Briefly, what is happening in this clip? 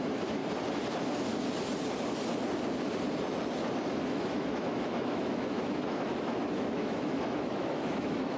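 Tokaido Shinkansen N700-series train pulling out along the platform and gathering speed: a steady rush of running and wheel noise.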